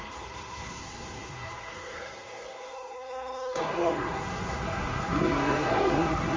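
Freight locomotive air horn sounding a held chord. About four seconds in, the sound cuts to a louder horn blast over the rumble of the passing train.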